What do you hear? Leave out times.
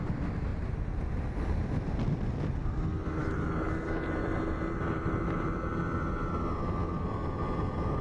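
Yamaha R15 V3's single-cylinder engine running hard and steady at high revs in sixth gear near its top speed, with wind rushing over the microphone.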